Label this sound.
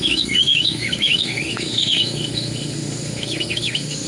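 bulbul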